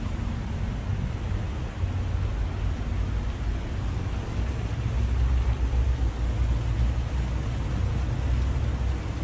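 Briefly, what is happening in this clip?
Steady rushing and splashing of water from an artificial water feature in a rock grotto, with a low rumble underneath.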